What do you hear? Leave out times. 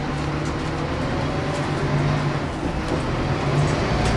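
Scania K360UA articulated bus under way, heard from inside the cabin: the diesel engine and ZF Ecolife automatic transmission whine over a steady rumble of road noise, with tones gliding up and down as speed and gears change.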